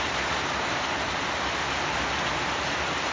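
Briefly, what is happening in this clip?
Steady rain falling, an even, unchanging hiss of many drops.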